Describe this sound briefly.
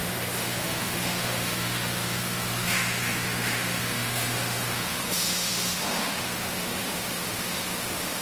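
Bottling-line machinery running: a steady hiss with low motor hum from the stainless-steel conveyors and filling equipment.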